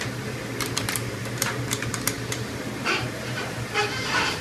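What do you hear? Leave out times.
Dover elevator car running with a steady low hum.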